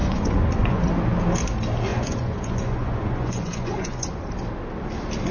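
Metal climbing hardware (carabiners and rope ascenders on a harness) clinking and jingling in short, irregular bursts as the climber steps up a stationary rope.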